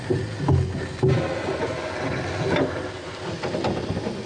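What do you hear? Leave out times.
One-foot gauge steam locomotive on a turntable: a few light knocks and clanks.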